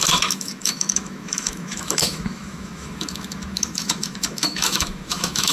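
Light, irregular metal clicks from a knitting machine's needle bed as stitches are moved by hand with a transfer tool to make lace eyelets, the latch needles and tool tapping as they are worked.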